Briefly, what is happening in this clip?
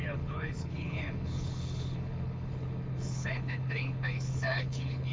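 Heavily loaded semi-truck's diesel engine running under load, heard inside the cab as a steady low drone.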